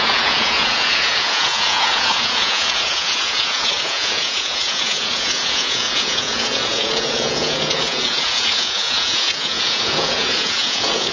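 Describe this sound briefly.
Steady hiss of rain falling on a wet street and surfaces.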